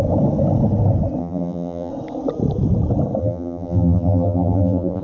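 Underwater gurgling and rumbling of a diver breathing through a hookah regulator, the exhaled bubbles coming in surges a second or two apart, heard through an underwater camera.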